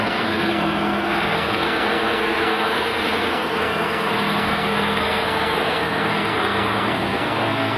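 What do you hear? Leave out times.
Caterpillar 988B wheel loader's 3408 V8 diesel engine running under throttle, its note rising and falling as the machine moves and works.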